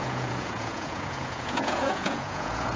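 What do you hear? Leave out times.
Heavy machinery engine running steadily, its pitch repeatedly sagging and climbing again as it comes under load.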